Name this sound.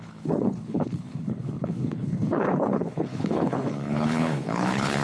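dirt bike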